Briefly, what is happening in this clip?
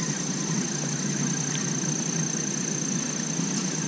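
Spinning reel being cranked to retrieve a spinner, a low steady whir.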